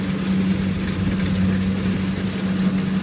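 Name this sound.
combine harvester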